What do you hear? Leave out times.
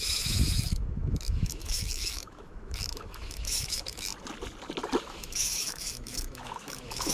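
Spinning reel being cranked to retrieve a lure: the rotor and gears whir in several short spurts with brief pauses.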